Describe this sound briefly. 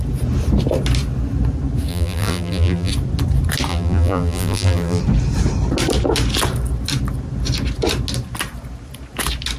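Serama bantam roosters pecking at napa cabbage, their beaks snapping at and tearing the crisp leaves in irregular sharp clicks and crunches, sometimes several in quick succession.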